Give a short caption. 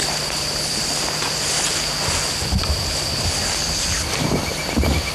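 Steady high drone of insects.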